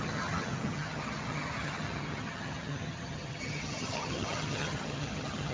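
Ocean surf breaking and washing up a sandy beach at high tide, a steady rush of water, with wind buffeting the microphone in uneven low gusts.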